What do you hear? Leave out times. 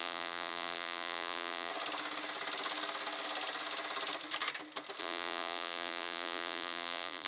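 THOR GT-1906-BH computerized pattern-sewing machine with a big hook, stitching a programmed pattern into 2-inch webbing at a fast, steady rate.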